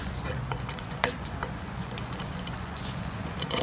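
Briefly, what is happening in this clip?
Hand deburring tool's hooked blade scraping around the edge of a drilled hole in a steel flat bar, with scattered sharp clicks.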